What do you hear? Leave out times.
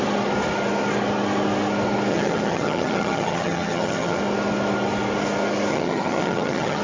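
Gas-powered leaf blower running at a steady throttle, its engine humming evenly under the rush of air as it blows dry leaves across grass.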